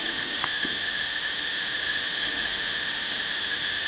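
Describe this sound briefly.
Steady, high-pitched drone of insects calling, holding two shrill pitches without a break.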